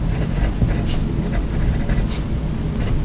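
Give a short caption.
Pen writing on paper: faint, irregular scratching strokes as two words are handwritten.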